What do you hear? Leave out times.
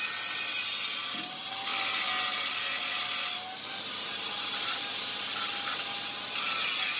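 A machine's whine falls steadily in pitch over a low hum as it runs down.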